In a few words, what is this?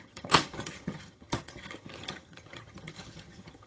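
paper bag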